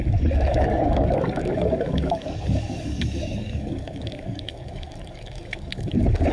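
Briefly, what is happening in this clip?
Scuba regulator breathing heard underwater.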